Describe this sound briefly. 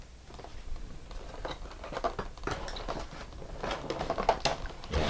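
Cardboard packaging being handled: a card tray holding a toy car is slid out of its box and set down, giving scattered rustles, scrapes and light clicks.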